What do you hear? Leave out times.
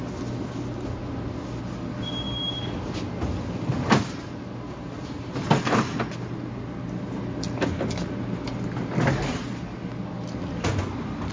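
Steady machine hum running throughout, with a few sharp knocks and handling clatters.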